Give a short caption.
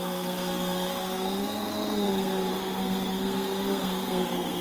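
Prolux X8 Elite backpack vacuum running with its EBK360 power nozzle on carpet, a steady motor whine whose pitch wavers slightly with the strokes.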